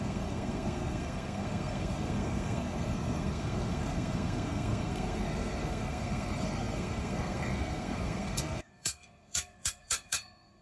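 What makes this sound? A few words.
quenching, hammer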